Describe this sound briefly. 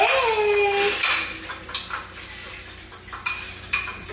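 Kitchen utensils clinking and knocking against dishes and cookware in a series of separate sharp clicks.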